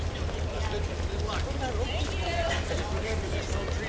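Chatter of runners talking as they pass in a crowd, over a steady low rumble.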